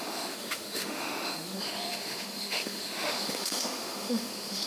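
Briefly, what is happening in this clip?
Small birds chirping repeatedly.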